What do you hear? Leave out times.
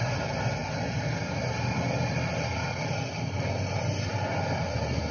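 Portable canister gas stove burning under a wok of tomato and egg soup, a steady hiss throughout.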